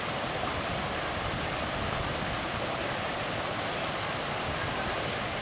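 Waterfall and the rocky cascade below it rushing steadily: a constant, even wash of falling and churning water.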